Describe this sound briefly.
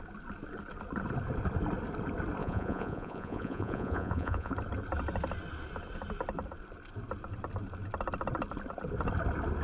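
Underwater sound of a scuba diver breathing through a regulator.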